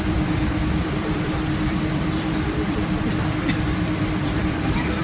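Cabin noise of a Boeing 777-300 airliner taxiing: a steady low rumble with a constant hum.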